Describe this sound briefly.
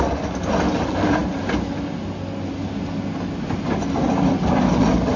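Crawler excavator's diesel engine running steadily under load while its bucket digs and scrapes into broken rock, with repeated irregular knocks and clatter of stone against steel.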